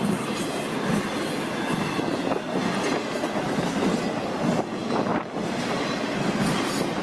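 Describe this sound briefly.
Intermodal freight train's cars (trailers on flatcars and container well cars) rolling steadily past, a continuous rumble of wheels on rail with irregular clacks as the wheels cross the rail joints.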